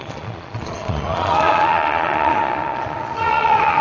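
Indoor futsal game: the ball being kicked and thudding on the wooden hall floor, with players shouting from about a second in.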